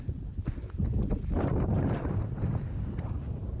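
Wind buffeting an action camera's microphone: an uneven low rumble, with a few scattered knocks.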